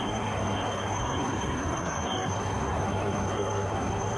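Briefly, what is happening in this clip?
Large diesel generator sets running steadily.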